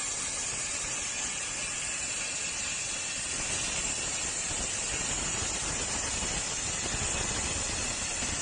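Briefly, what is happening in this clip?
CNC plasma cutting table's torch cutting metal plate: the plasma arc gives a steady, high-pitched hiss.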